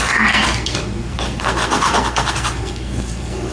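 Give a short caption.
Pencil scratching in short strokes on stretched canvas along a metal ruler, with a few sharp taps as the ruler is shifted.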